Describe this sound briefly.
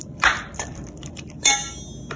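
A metal utensil knocking and clinking against a stainless steel mixing bowl as shredded cheese and mayonnaise are mixed.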